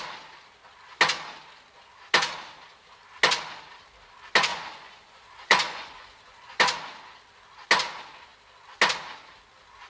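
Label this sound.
knocking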